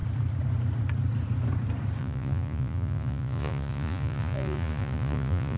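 A boat's motor running steadily at low revs, with a couple of faint clicks over it.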